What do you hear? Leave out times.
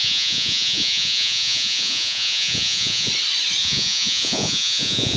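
CNC plasma cutter torch cutting steel plate: the plasma arc gives a loud, steady hiss. Irregular low rumbles come and go underneath.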